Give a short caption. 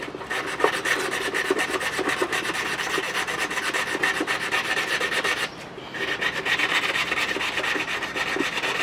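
Steady rasping, rubbing work on a bamboo fishing-rod section, with small clicks of the rod shifting against wood. It stops briefly several times.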